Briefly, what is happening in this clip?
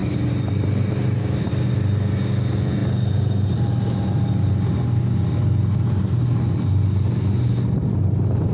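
Pompong (small wooden motorboat) engine running at a steady cruising pace, a loud, even drone heard from on board, with the rush of water along the hull beneath it.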